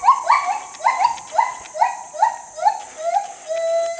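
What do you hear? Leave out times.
Gibbon singing.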